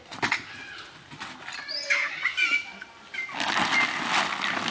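Short high squeaking animal calls with wavering pitch, a few in the middle and more in the second half. There is a sharp click about half a second in.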